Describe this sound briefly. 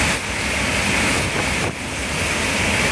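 Shinkansen bullet train passing at high speed at close range and running into a tunnel.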